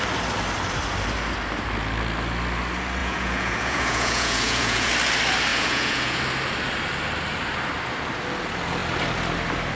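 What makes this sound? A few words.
car traffic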